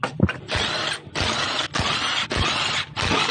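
Cordless impact wrench on a car's lug nuts, running in five short rattling bursts of about half a second each, after a few sharp clicks.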